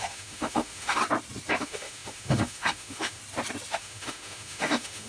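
Chef's knife cutting through bell peppers and knocking on a wooden cutting board: a string of irregular sharp taps, a few per second. A faint steady sizzle from a frying pan runs underneath.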